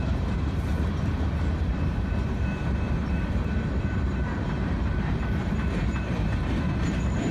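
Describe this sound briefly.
Freight train of covered hopper cars rolling past: a steady rumble of wheels on rail, with a faint steady high ringing above it.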